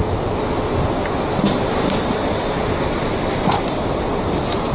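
Gloved hands rummaging through loose potting compost in a metal wheelbarrow, a soft rustling with a few short scrapes or clicks, over a steady background hiss.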